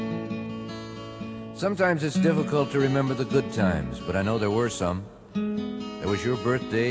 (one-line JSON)
{"title": "Lee Hazlewood R.I.P.", "latitude": "36.03", "longitude": "-115.06", "altitude": "607", "timezone": "GMT+1"}